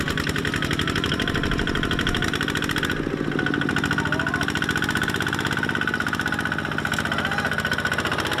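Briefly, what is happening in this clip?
Single-cylinder diesel engines of two-wheel walking tractors chugging steadily under load as they haul rice-laden trailers through mud.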